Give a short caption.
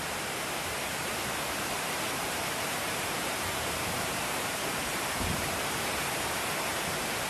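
Heavy rain pouring down over rushing floodwater, a steady dense hiss.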